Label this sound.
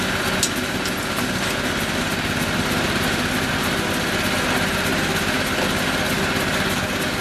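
motor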